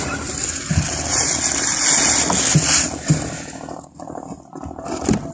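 A few light knocks and handling sounds on a small fishing boat, the loudest near the end, over a steady hiss that fades about three and a half seconds in.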